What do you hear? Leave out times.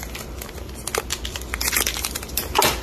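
Foil wrapper of a Pokémon booster pack crinkling and being torn open by hand, in a series of short crackles.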